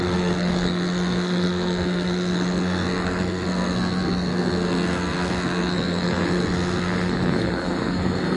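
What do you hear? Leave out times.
Onboard sound of an RC foam flying wing's electric motor and propeller in flight: a steady drone with a high whine over a rush of air.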